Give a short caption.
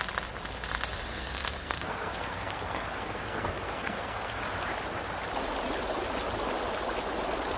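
Thick ribeye steak sizzling on a covered grill pan, a steady hiss.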